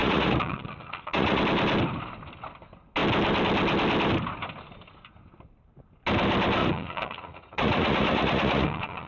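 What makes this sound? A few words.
machine gun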